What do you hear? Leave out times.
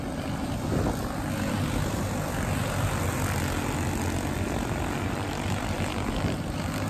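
A pack of quarter midget race cars lapping a small oval, their small single-cylinder engines buzzing together.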